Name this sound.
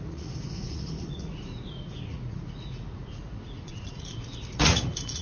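falling plant pot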